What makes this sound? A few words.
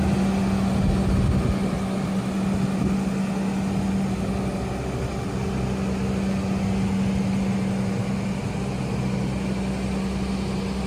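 truck engine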